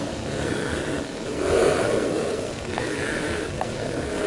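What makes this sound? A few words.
breathing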